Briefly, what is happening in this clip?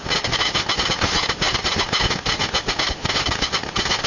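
Steady classroom room noise with a constant fine crackle and faint high steady tones.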